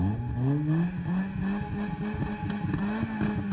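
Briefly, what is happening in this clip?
Car engines revved again and again, heard close to the exhaust tailpipe across several short clips: each rev climbs in pitch and falls back.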